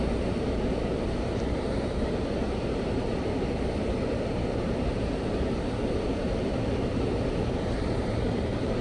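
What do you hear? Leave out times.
Steady low wind rumble across the microphone, unchanging throughout.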